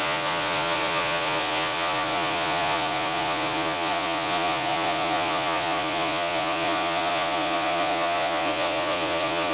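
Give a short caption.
Milwaukee M12 cordless jigsaw cutting across a pine 2x4, its blade running at a steady buzz through the wood.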